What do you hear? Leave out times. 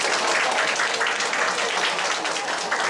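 An audience clapping, a crowd's applause that starts just after the opening and keeps on steadily, with a few voices under it.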